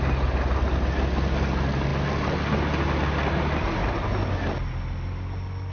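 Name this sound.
engine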